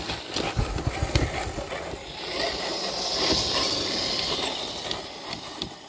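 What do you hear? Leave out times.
Traxxas TRX-4 Ford Bronco RC scale crawler driving over a dirt trail, its electric drivetrain whirring and tyres crunching on the dirt.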